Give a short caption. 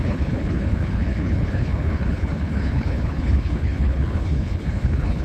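Freight cars of a long mixed train rolling past: a steady rumble of steel wheels on rail.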